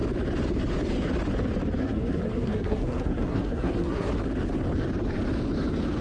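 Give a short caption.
UH-60 Black Hawk helicopter flying in low and hovering overhead, its rotor and turbine noise steady and loud.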